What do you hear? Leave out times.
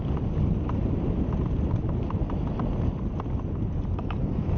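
Mountain bike running fast down a dirt trail, with heavy wind rumble on the microphone, tyre noise on dirt and scattered sharp clicks and rattles from the bike.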